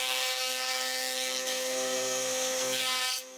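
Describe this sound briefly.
Combination jointer-thicknesser running, its cutterhead planing wooden boards: a steady machine whine with the hiss of the cut. The pitch and level shift abruptly a couple of times.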